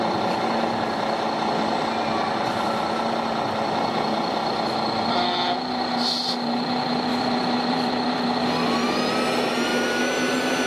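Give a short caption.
Electric suction fan and turning brushes of a 1/16 scale RC Iveco vacuum road sweeper, a steady whine.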